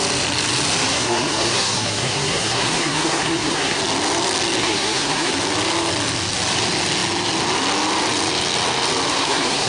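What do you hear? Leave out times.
Several demolition derby cars' engines running together, revved up and down over and over.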